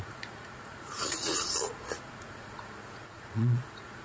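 A person eating cilor off a skewer makes mouth and breath sounds: a breathy, noisy sound about a second in, then a short, low nasal hum near the end, the loudest sound here.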